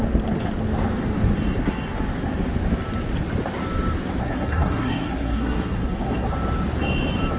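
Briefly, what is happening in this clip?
Diesel engines of excavators and dump trucks running together.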